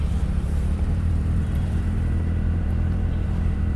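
TVS Ntorq 125 scooter's single-cylinder engine running steadily as the scooter picks up speed, with wind and road hiss over it.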